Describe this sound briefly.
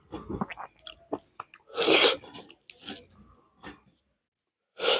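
Close-up mouth sounds of a person eating rice and vegetables by hand: wet chewing and lip smacks with scattered clicks. There are a few short, loud breathy bursts.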